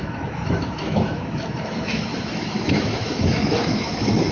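1934 English Electric Blackpool boat tram running slowly on its rails with a steady rumble, and two sharp knocks a little under two seconds apart.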